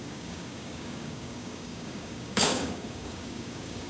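One sharp clack of the metal latch handle on a 3D printer's filament-compartment door as it is unlatched and pulled open, about two-thirds of the way in. A steady machine hum runs underneath.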